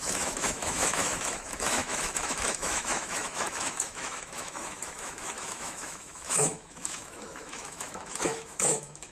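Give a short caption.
Compost pouring out of a plastic bag into the mesh drum of a compost spreader, a steady rustling hiss.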